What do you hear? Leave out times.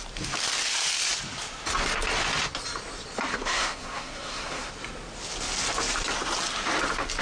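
Clear plastic wrapping crinkling and rustling in irregular stretches as it is pulled off a plastic laptop cooling pad, with clicks and knocks from the pad's plastic frame being handled.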